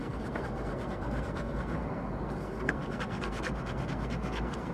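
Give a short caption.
A scratch-off lottery ticket being scratched off: steady, rapid scraping strokes across the card's coating.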